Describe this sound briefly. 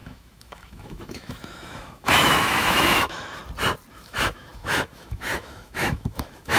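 Samoyed puppy chewing and mouthing up close, making irregular wet clicks and scratchy rustles.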